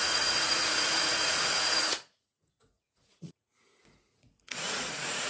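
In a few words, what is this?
drill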